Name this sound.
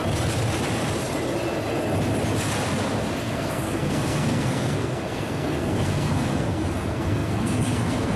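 freight train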